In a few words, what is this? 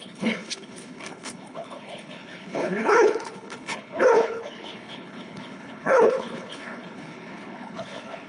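dog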